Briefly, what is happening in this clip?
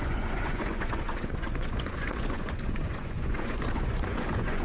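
Mountain bike riding down a dirt bike-park trail: steady wind rushing over the microphone over the rumble of the tyres, with many small rattles and knocks from the bike over rough ground.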